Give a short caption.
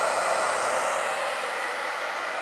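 Handheld hair dryer with a concentrator nozzle running, a steady airy rush that swells and eases a little as it is moved.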